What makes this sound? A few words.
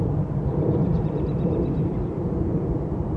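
dog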